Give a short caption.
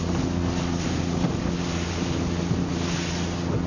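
Outboard-powered bass boat running fast over choppy water: a steady engine drone under a heavy rush of wind and water.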